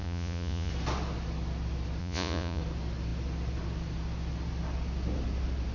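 Wrench work on the Maruti Alto 800's gearbox oil plug, loosened slightly to let out a little gear oil and check its level and quality: three short scraping knocks, about half a second in, again over a second later, and the loudest near the end, over a steady low hum.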